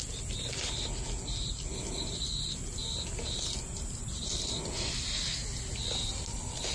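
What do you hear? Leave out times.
Sulcata tortoise biting and chewing crisp romaine lettuce: scattered short crunches and crackles.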